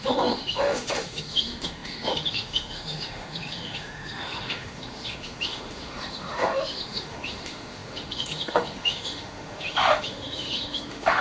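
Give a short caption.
Domestic chicks peeping constantly in short high calls, with a hen clucking now and then among them.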